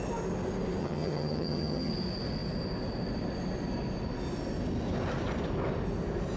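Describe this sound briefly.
Empty open-top hopper cars of a unit train rolling through a curve. Their steel wheels squeal against the rail in high tones that shift and come and go over a steady rolling rumble.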